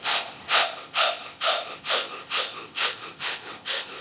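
A man breathing in and out fast and forcefully, about two sharp breaths a second in an even rhythm, deliberately pushing his breathing rate up.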